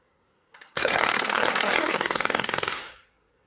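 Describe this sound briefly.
Crosman A4-P CO2-powered BB air pistol firing.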